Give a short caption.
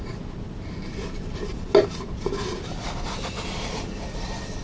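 Hands handling a bare linden-wood box blank.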